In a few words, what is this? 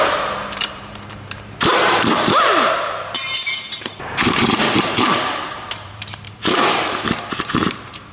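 brake caliper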